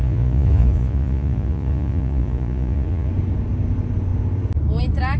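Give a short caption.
Steady low rumble of a car driving on a highway, heard from inside the cabin: tyre and engine noise.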